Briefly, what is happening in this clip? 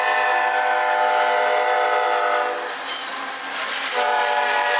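Kansas City Southern freight locomotive's air horn sounding four loud blasts.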